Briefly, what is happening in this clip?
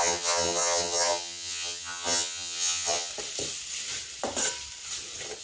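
A metal spoon stirring and scraping a thick masala paste around a metal pan in quick, irregular strokes. Under it is a light sizzle of the onion-coconut-garlic paste frying in oil until the oil separates.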